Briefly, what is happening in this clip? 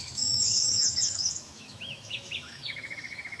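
Wild birds calling: a busy mix of short chirps and quick whistled sweeps, with rapid buzzy trills.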